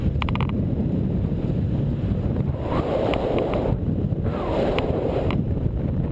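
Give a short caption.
Wind buffeting the microphone of a camera mounted on a moving bicycle, a steady low rumble.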